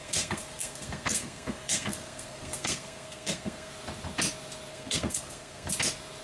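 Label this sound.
stepping machine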